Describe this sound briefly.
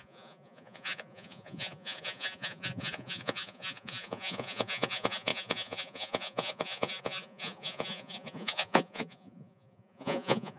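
Rapid metallic clicking and scraping as the sump drain plug of a VW Golf 1.9 TDI is undone.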